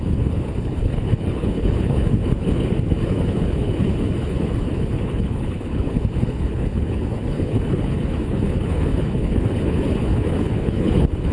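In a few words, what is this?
wind noise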